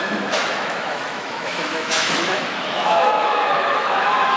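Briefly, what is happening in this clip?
Ice hockey game in an indoor rink: spectators' chatter and shouts, with a few sharp knocks from play against the boards.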